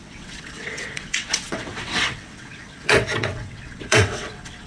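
A few sharp clicks and knocks from a steel rule being handled on a 3D printer's glass bed. Two faint ones come about one and a half seconds in, and louder ones about three and four seconds in, the last leaving a short metallic ring.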